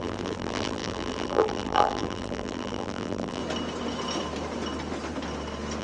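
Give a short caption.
Heavy diesel construction machinery, an excavator's engine, running steadily.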